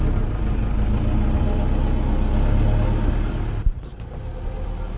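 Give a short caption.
Off-road 4x4's engine running under load as the vehicle crawls over rough ground, heard from close under the chassis.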